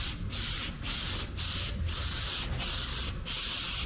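Aerosol can of Flex Seal liquid rubber spraying onto a tire sidewall in a quick series of short hissing bursts, about two a second.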